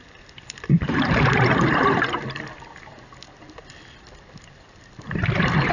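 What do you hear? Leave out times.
Scuba diver breathing through a regulator: longer rushing exhalations of bubbles alternating with shorter hissing inhalations that carry a faint whistling tone, about three breaths with quiet gaps between.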